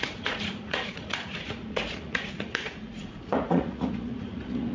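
Tarot deck being shuffled by hand: a run of sharp card slaps about two a second, then a louder rustle of cards near the end.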